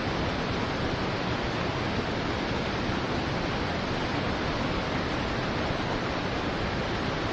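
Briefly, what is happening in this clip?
Steady rush of flowing river current, an even wash of water noise that holds at one level throughout.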